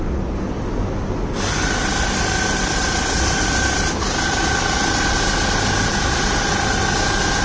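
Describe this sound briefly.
Small geared DC motors driving the robot's four wheels, a steady electric whine with a high hiss.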